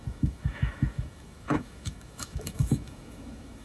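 Hands handling a wax crayon and a stencil on a craft table: scattered soft, low taps and knocks, a faint brief rubbing hiss about a second in, and one sharp click a little before halfway.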